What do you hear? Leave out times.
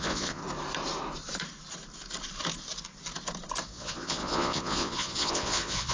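Scattered clicks, taps and light scrapes with rustling between them: hands handling parts and tools while working on the tractor's fuel filter, with no engine running.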